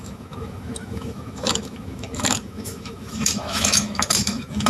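Scattered light clicks and taps as fingers handle brittle pieces of freshly roasted multani mitti (fuller's earth), coming more often in the second half.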